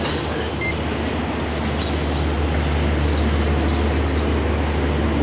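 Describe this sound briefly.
Steady low drone of an idling diesel train engine, swelling and easing a little.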